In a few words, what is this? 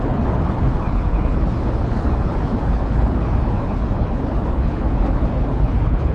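traffic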